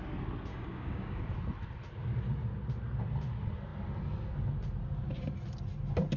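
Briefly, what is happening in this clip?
Steady low rumble of road traffic on the bridge overhead.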